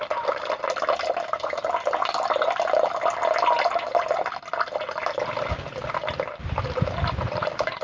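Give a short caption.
Steady running water.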